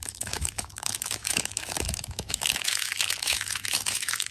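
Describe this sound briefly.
Thin foil wrapper being crinkled and peeled off a plastic surprise egg.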